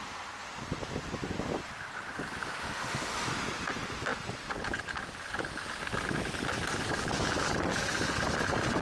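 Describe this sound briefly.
Road traffic and wind noise heard from a bicycle-mounted camera as a car passes close.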